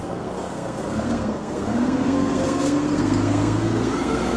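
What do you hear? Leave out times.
A single-deck bus engine heard from inside the saloon, ticking over with a low steady hum.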